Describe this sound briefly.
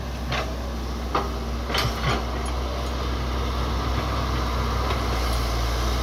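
Hitachi hydraulic excavator's diesel engine running steadily as the machine works.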